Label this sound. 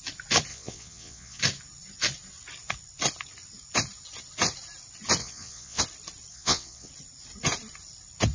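knocking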